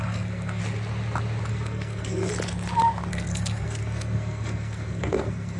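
Cammed engine of a 2001 SS idling cold with a steady low hum. A short high chirp about two and a half seconds in and a sharp click a couple of seconds later.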